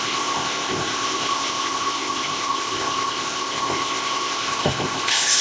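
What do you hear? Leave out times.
Stationary band saw running and ripping coconut palm timber, a steady hissing saw noise over a constant whine.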